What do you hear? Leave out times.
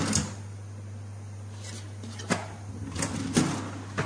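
A kitchen drawer is pulled open and rummaged, its metal and plastic utensils clattering and rustling in two bursts, over a steady low hum. After a sudden cut, a few short sharp knocks follow.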